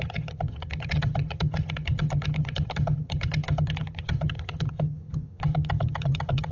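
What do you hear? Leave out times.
Typing on a TeleVideo keyboard with Hi-Tek Series 725 linear white "Space Invaders" switches.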